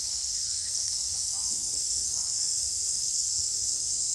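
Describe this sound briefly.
A steady, high-pitched chorus of insects buzzing without a break, with a few faint clicks.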